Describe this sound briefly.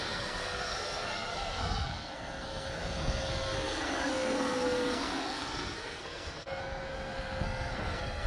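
Radio-controlled scale model helicopter flying.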